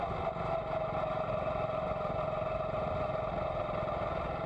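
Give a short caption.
Onboard sound of a Junior Honda quarter midget's single-cylinder Honda engine running hard at racing speed. Its pitch rises and falls gently as the car goes around the oval.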